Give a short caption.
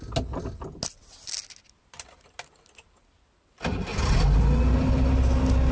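IZh 2125 Kombi's four-cylinder petrol engine started with the ignition key: a few key clicks and jingles.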